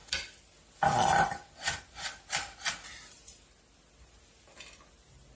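Chef's knife mincing garlic on a wooden cutting board: quick chopping strokes, a few a second, with one longer, louder scraping stroke about a second in. The chopping stops about three and a half seconds in.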